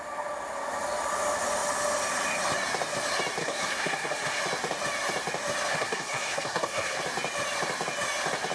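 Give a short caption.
Virgin Trains Class 390 Pendolino electric train approaching and passing through the station at speed.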